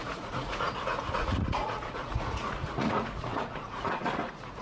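Dogs panting, a run of quick noisy breaths.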